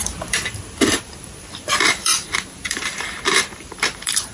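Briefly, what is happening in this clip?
Close-up chewing of a mouthful of crunchy chatpate made with dry noodles, heard as irregular crackles and crunches. A metal spoon clicks against the plate now and then.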